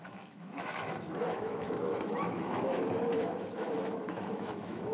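Skateboard wheels rolling on a concrete path: a steady rumble that builds over the first second, with occasional clicks.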